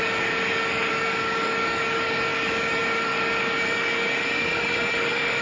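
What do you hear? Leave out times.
HPI Savage X SS nitro RC truck's small glow-fuel engine running hard, heard from a camera riding on the truck.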